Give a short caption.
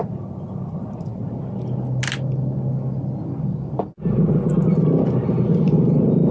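Close-miked eating of sikad-sikad (jumping-shell sea snails): handling the small shells at the mouth to get the meat out, with two sharp clicks.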